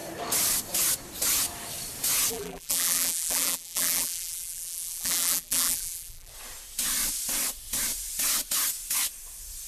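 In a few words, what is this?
hiss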